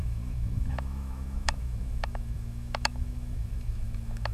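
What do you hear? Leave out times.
A steady low hum like a nearby engine running.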